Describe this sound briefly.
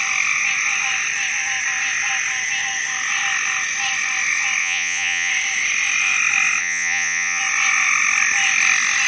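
A continuous chorus of many frogs calling at once.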